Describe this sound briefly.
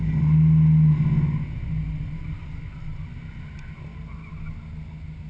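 Subaru Impreza WRX's turbocharged flat-four idling steadily, heard from inside the car.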